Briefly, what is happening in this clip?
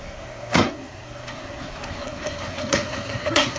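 Brother DB2-B737-405 industrial single-needle lockstitch sewing machine with E40 motor, humming steadily with sharp mechanical clicks.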